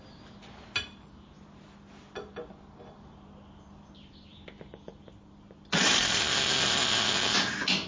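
A few light metal clicks as a steel rod and ball are set in a vise, then about six seconds in a MIG welder's arc crackles for about a second and a half, tack-welding the rod to the steel ball, and stops.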